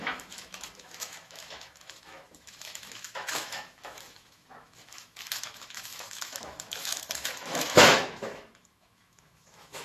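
Foil Pokemon booster pack wrapper crinkling and tearing as it is opened by hand, in several short bursts. The loudest brief sound comes a little under eight seconds in.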